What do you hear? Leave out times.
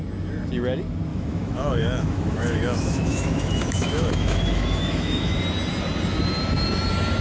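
Airbus helicopter's turbine engine starting up.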